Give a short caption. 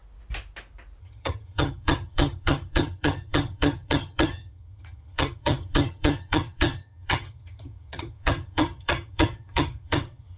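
Hammer striking a wood chisel, chiselling waste out of a wooden board down to a marked line.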